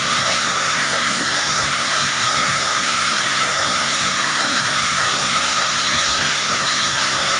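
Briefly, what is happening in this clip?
Waterfall pouring over bare rock slabs, a steady unbroken rush of water, with a steady high tone running through it.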